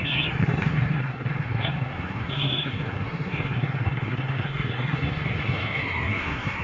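Street traffic heard from a moving vehicle: a steady low engine hum with road noise, and a few short high chirps at the very start.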